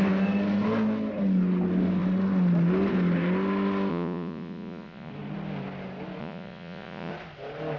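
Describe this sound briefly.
Rally car engine running at high revs, its pitch wavering up and down.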